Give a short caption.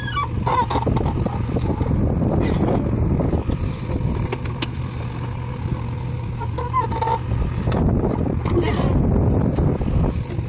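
JCB 3DX backhoe loader's diesel engine running steadily under load while the backhoe digs, with occasional knocks.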